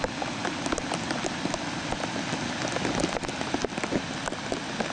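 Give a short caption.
Steady rain falling, with many close drops ticking irregularly over an even rushing noise.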